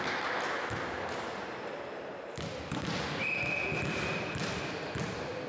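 Volleyball being played in a sports hall: players' voices and calls, a ball thudding on the floor at the start, and a short, steady, high-pitched whistle blast a little past the middle, such as a referee's whistle for the serve.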